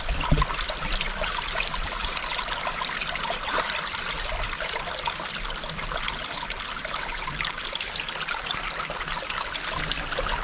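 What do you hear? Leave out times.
River water running with a steady rush.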